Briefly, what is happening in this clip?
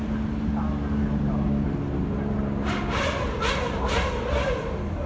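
Supercar engines running steadily as the cars drive past slowly on the hill climb, with people talking.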